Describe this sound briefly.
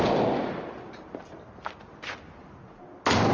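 Three revolver shots.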